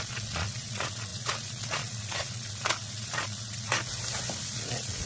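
Hand pepper grinder being twisted over a frying pan, giving a string of short crunching clicks at irregular intervals of about half a second, over the steady sizzle of mushrooms, corn and onion sautéing in butter.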